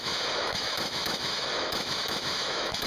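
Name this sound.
gunshots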